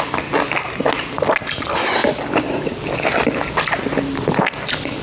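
Close-up eating sounds: chewing mouthfuls of food, with short sharp clicks of chopsticks against a stainless steel rice bowl. There is a brief scraping hiss a little past one and a half seconds in.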